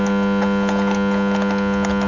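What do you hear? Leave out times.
Steady electrical hum with several overtones, with scattered light clicks and taps of metal parts being handled as the compression-gauge fitting is moved to the next cylinder of a 1.6 diesel engine.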